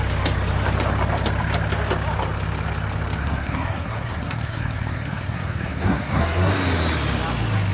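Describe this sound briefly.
Nissan Patrol 4x4 engine idling steadily.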